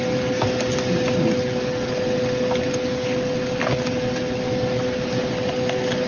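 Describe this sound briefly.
Light clicks and rustles of photocards being slid into the clear plastic sleeves of a ring binder, over a steady hum.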